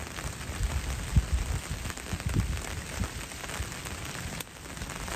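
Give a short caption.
Steady rain pattering on wet leaf litter, with scattered sharp crackles from a small twig fire just catching. A few low thumps come through now and then.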